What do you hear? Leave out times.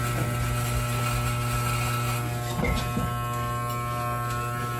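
Electric hair clippers running with a steady buzzing hum as they cut hair.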